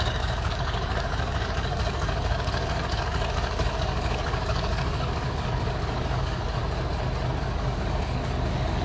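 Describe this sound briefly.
British Rail Class 50 diesel locomotive's English Electric 16-cylinder engine running steadily, slowly growing louder as the locomotive draws closer.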